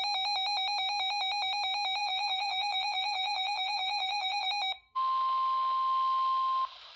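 Weather radio's built-in alert alarm beeping in rapid pulses, about eight a second, for roughly five and a half seconds, then cutting off. The radio opens to the broadcast, where the NOAA Weather Radio warning alert tone sounds as one steady tone over hiss for under two seconds, announcing a severe thunderstorm warning.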